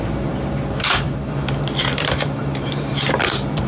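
Tarot cards being drawn and laid down on a glass tabletop: a few light slaps and clicks, one about a second in, a couple near the middle and a quick cluster near the end, over a low steady hum.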